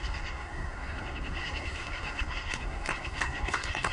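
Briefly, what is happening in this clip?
Wind rumbling on the microphone over a steady outdoor hiss.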